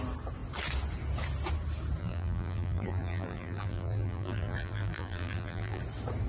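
Steady high-pitched insect chorus, shrill and unbroken, with a couple of short clicks about half a second in.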